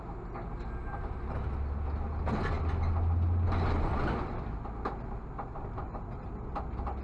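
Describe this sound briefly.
Irisbus Citelis CNG city bus driving, heard from the driver's cab as a steady low engine drone.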